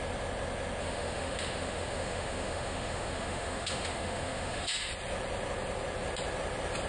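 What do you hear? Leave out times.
Diesel switcher locomotive's engine idling steadily with a low, even pulse and a steady hum. A few sharp clicks cut through it.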